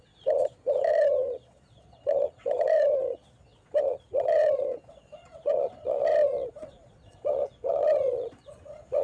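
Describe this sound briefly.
Spotted dove cooing.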